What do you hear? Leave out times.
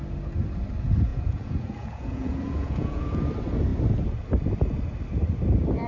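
A car driving by on a concrete quay.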